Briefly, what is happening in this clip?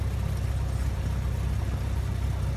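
Cessna 172's piston engine and propeller droning steadily inside the cockpit, heavy in the low end, as the plane moves on the ground.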